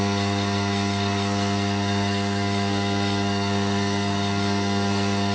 Lithuania, Utena, electrical transformer
droning in the fields